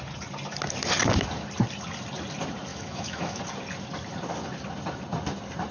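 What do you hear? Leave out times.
LG front-loading washing machine filling, water spraying into the drum with a faint steady hiss. Over it come loud bursts of crackling rustle.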